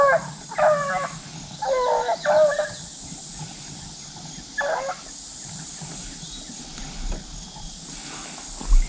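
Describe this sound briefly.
A pack of beagles baying on a rabbit's track.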